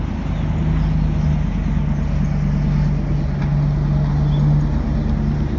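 An engine running steadily nearby, giving a low, even hum.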